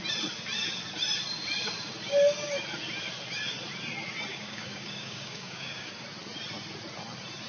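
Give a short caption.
Outdoor ambience: a steady high hiss.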